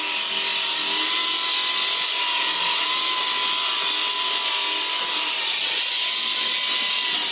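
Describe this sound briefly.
Dr Bender electric diamond handsaw on 32-amp three-phase power cutting into reinforced concrete: a loud, steady grinding hiss over a high motor whine.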